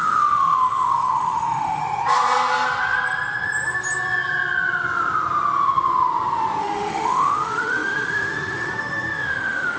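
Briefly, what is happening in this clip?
Fire engine on an emergency response.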